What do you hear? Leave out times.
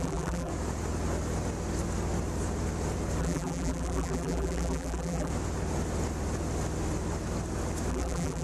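Steady low drone of a river cruise boat's diesel engine under way, with wind noise over it.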